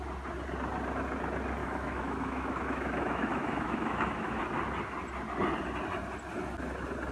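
Tractor-driven wheat thresher running steadily as wheat bundles are fed into it: a constant low engine hum under a dense rushing clatter of the threshing drum and straw, with a couple of brief swells.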